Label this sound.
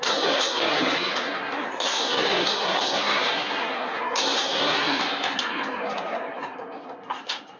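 rifle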